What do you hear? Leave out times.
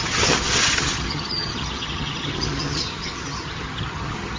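Small birds chirping and calling in the open air.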